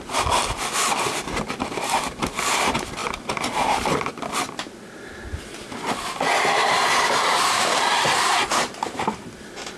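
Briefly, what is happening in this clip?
Cardboard packaging being handled as a boxed model truck is pulled out of its shipping box: irregular scraping, rubbing and rustling of cardboard.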